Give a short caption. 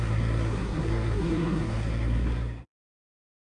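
Diesel engine of a MEC 60-J articulating boom lift running steadily.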